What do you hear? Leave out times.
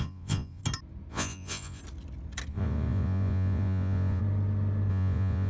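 Metal tools clinking and clanking on the unloading auger's bearing and its steel hanger.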